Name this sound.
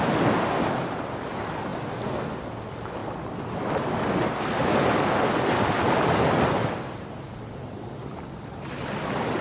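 ocean waves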